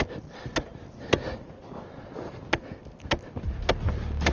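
Steel ice chisel striking lake ice about six times, sharp chops half a second to a second apart with a longer gap in the middle. He is testing early-season ice thickness, and the ice holds: lots of ice.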